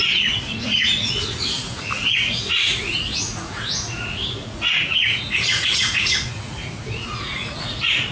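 Birds chirping around the area: many short, high, swooping calls at irregular intervals.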